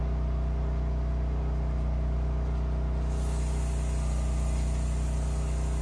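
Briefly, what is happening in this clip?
A machine running steadily with a low, even hum, such as an engine idling or a motor running.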